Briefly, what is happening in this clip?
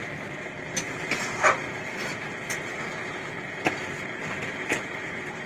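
Steady background hiss with a faint high hum, and a few scattered light taps and clicks from stiff laminated picture charts being handled and turned.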